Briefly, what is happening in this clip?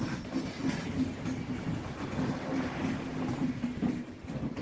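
SBB electric locomotive and double-deck intercity coaches passing through a station at speed.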